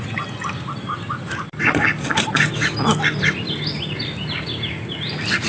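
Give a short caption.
A flock of domestic ducks quacking.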